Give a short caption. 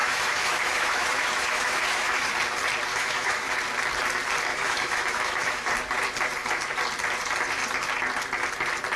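Audience applauding.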